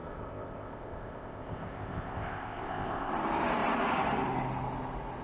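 Road noise of a car driving at speed, heard from a dashcam inside the car: a steady low engine and tyre hum that swells louder about three and a half seconds in, then eases.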